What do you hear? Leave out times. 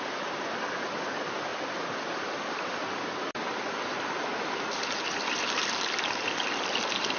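A shallow stream running over rocks, a steady rushing and trickling of water.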